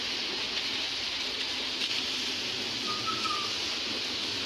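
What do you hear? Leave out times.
High-pressure water jet from a pressure washer spraying against a dump truck's tipped body and chassis.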